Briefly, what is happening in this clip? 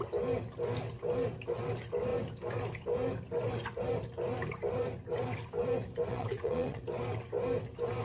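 A 1992 Brastemp Baby Mondial 4 kg top-loading washing machine agitating a load of clothes in water.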